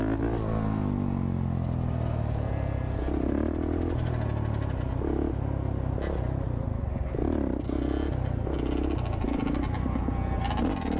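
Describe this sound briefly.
Suzuki DRZ400SM supermoto's single-cylinder four-stroke engine under way, revving up and falling back over and over as it pulls through the gears, with other dirt bikes running nearby.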